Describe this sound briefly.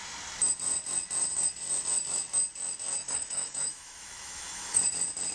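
Hammer striking a steel chisel into a plastered masonry wall, cutting out the cracks for repair.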